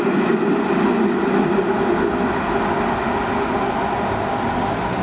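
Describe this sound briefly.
Alstom Citadis 402 trams running on their rails amid road traffic.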